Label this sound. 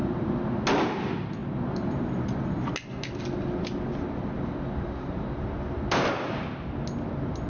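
gunshot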